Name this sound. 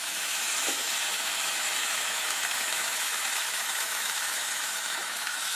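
sizzling bacon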